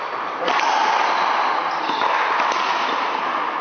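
One-wall racquetball rally: a few sharp pops of the ball struck by racquets and hitting the wall, over a steady hiss of background noise.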